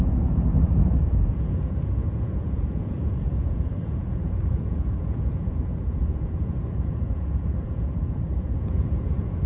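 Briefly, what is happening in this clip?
Diesel Chevrolet pickup truck driving at highway speed, heard from inside the cab.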